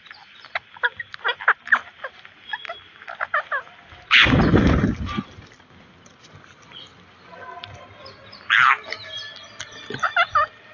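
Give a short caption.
Rose-ringed parakeets and a house crow pecking rice grains off concrete: scattered sharp pecking clicks.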